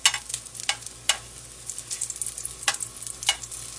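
Cornbread patty frying in shallow oil in a nonstick skillet, sizzling steadily, while a spatula scrapes and taps against the pan about half a dozen times.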